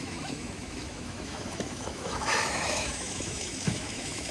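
Outdoor ambience dominated by wind on the microphone, a steady low rumble, with a brief hiss about halfway through and a soft knock near the end.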